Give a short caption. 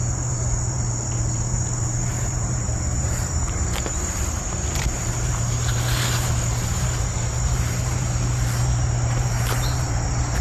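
Insects trilling in one continuous high-pitched tone, steady throughout, over a steady low hum.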